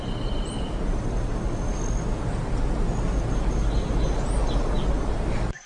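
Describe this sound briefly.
Birds chirping and whistling over a steady rushing background noise that slowly grows louder.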